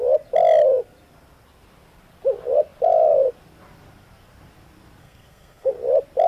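Spotted dove (tekukur) cooing: three calls about three seconds apart, each two short notes followed by a longer, louder coo.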